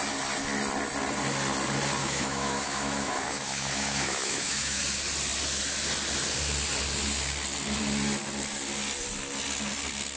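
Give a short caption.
Pressure washer running steadily, its motor droning under the hiss of a high-pressure water jet blasting against the rear wheel and tyre of an Ursus C-330 tractor.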